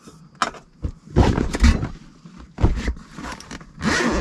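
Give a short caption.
Camping gear being handled and rearranged: rustling of fabric bags and packaging, light metal clinks, and scrapes and knocks of plastic boxes being moved.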